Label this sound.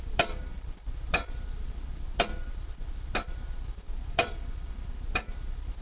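clock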